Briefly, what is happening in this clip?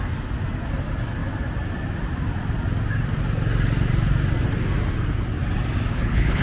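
City street traffic: cars and motorbikes running past in a steady stream, with louder swells as vehicles pass close.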